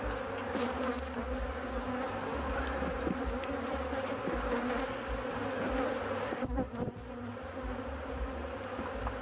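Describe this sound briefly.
Honeybees buzzing around an opened hive box packed with bees: a dense, steady hum, with a few light knocks.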